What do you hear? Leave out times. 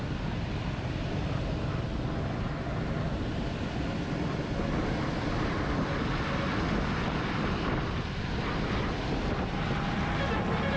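Steady road and wind noise of a vehicle moving through traffic on a wet road.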